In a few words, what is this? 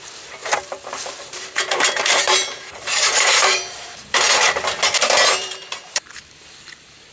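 charcoal grill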